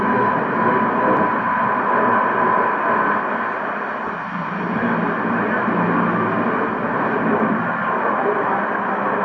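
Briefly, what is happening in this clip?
Hiss and static from a Hammarlund HQ-100A tube communications receiver as it is tuned between stations, heard through its speaker.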